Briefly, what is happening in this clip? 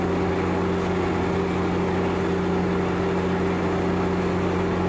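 Diesel-hauled MARC commuter train standing at the platform, its engine running with a loud, steady low drone.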